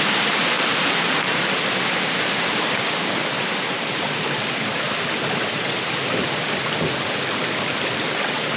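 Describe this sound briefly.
Steady rushing water.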